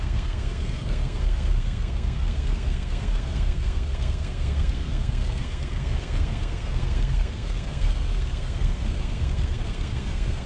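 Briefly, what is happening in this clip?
Heavy rain on a car's windshield and roof, heard from inside the moving car over a steady low rumble of tyres on the wet road.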